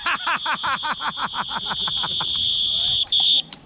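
A steady high-pitched tone, like an alarm or buzzer, held for about three and a half seconds. Under it runs a fast even pulsing of about eight beats a second that dies away before the tone cuts off.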